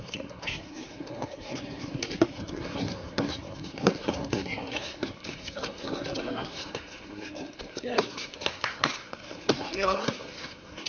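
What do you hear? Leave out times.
Pickup basketball on an outdoor concrete court: players' voices calling out now and then over scattered short knocks of the ball bouncing and of play on the court.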